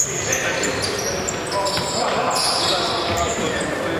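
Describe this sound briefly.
Futsal being played on an indoor hard court: the ball is kicked and bounces off the floor again and again while players call out to each other, all echoing in a large sports hall.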